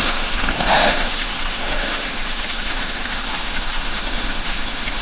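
Small snowmelt spring trickling out of the ground, water running steadily, with one sharp click just after the start.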